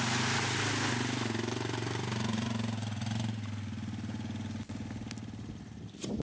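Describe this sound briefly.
Dual-sport motorcycle engines idling with a steady pulsing beat. After a cut, a dirt bike rides through a flooded stretch of trail, its engine running under load as water splashes up around it.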